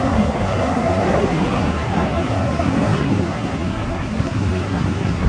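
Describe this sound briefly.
Electric passenger train arriving alongside the platform.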